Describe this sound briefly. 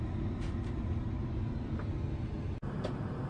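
Steady cabin noise of an Airbus A380 in cruise: the low, even rush of airflow and engines heard from inside the cabin.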